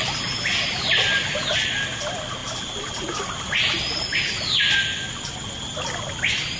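Natural wetland ambience: a wild animal call sweeping up and back down in pitch, about a second long and repeating every few seconds, over a steady faint high-pitched hum.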